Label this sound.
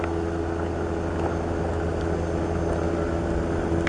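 engine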